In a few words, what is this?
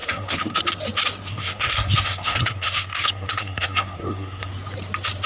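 barber tools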